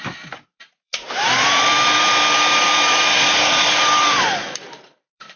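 Handheld hair dryer clicked on, its motor whine rising as it spins up, blowing steadily for about three seconds to dry fresh airbrush paint, then clicked off, the whine falling away. A few light handling knocks come before and after.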